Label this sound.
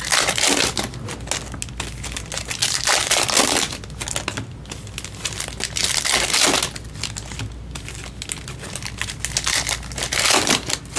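card pack wrapper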